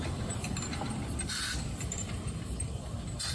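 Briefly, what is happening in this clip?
Narrow gauge railway locomotive running slowly.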